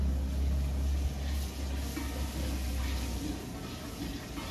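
Ladlefuls of hot meatball stock poured into a large metal pot of steaming gravy, splashing and hissing, then the ladle stirring the liquid. A low steady hum sits underneath and fades out about three and a half seconds in.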